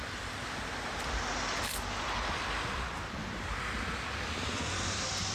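A car passing on the street, its tyre and engine noise swelling over a few seconds and then easing off, with wind buffeting the microphone.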